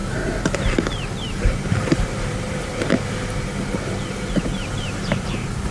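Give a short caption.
Lions feeding on a buffalo carcass: irregular crunching and clicking as they gnaw and tear at bone and hide.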